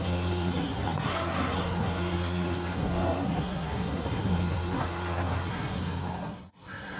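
A steady low hum, like a distant motor, runs under faint outdoor water sound. It drops out briefly near the end and then goes on more quietly.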